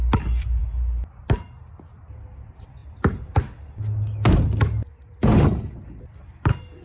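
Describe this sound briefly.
A basketball striking hard surfaces again and again.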